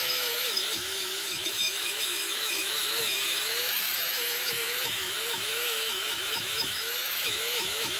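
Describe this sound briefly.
Angle grinder with a cup wire brush scouring dirt and rust off an old axe head, its motor pitch dipping again and again as it works.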